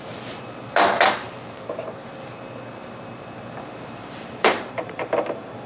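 Metal tools being handled at a stopped mini lathe: two sharp metallic clanks about a second in as the chuck key is finished with, then another clank and a few lighter clinks near the end as steel tool-post parts are picked up and handled.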